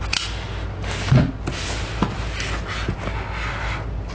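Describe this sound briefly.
Hands handling and opening a corrugated cardboard shipping box: cardboard scraping and rubbing, packing tape being cut along the seam, and many small clicks and taps.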